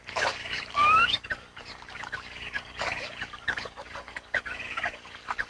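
American coots calling: short rising chirps, two clearer ones near the start, then fainter scattered calls.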